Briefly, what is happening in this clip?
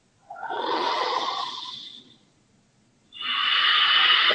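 Slow ujjayi breaths, a soft hiss drawn through a narrowed throat.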